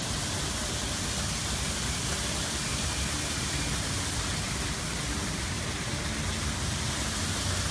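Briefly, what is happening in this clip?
Steady rush of water from a plaza fountain spilling over its rim into a lower basin, with a low rumble beneath.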